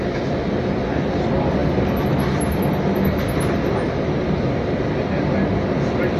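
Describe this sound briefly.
Steady engine and road noise inside a moving vehicle's cabin.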